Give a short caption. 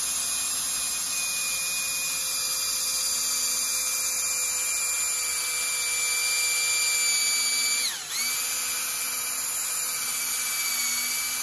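Small cordless polisher running steadily with a high whine, its soft foam pad buffing fine finishing polish into car paint.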